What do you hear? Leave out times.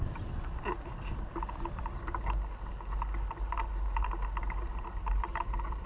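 Wind rumbling on a moving action camera's microphone.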